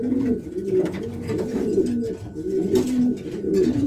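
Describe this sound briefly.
Many racing pigeons cooing at once, a dense chorus of overlapping low, pulsing coos, with scattered light clicks and taps.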